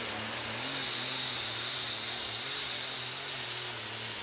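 A super stock pulling tractor's turbocharged diesel engine runs flat out under load as it drags the weight-transfer sled, its note wavering, with a strong high-pitched turbo hiss. Near the end the engine note falls and grows quieter as the tractor comes off the power at the end of the pull.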